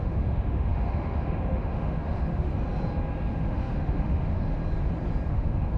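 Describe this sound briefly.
Airbus A380 four-engined jet on landing approach.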